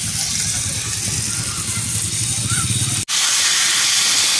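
Food sizzling as it is stir-fried in a wok on a portable gas stove, coming in abruptly about three seconds in, after a low steady rumble.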